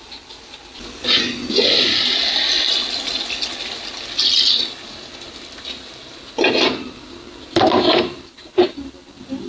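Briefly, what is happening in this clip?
A glass lid clatters onto a metal cooking pot.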